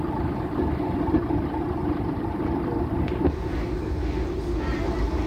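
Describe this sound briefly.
Train running through a tunnel, heard from on board: a steady, loud rumble of wheels and running gear.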